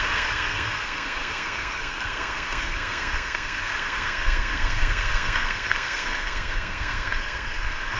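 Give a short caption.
Rushing river water heard from a kayak.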